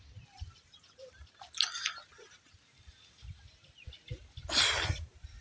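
A cast net being hauled through shallow river water and lifted out: a short splashy rush about two seconds in, and a louder one near five seconds as the net comes out of the water, over a faint low rumble.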